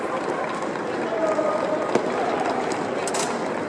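Steady background crowd chatter, with a few sharp clicks and knocks from drill rifles being handled: one about two seconds in and a quick cluster near the end.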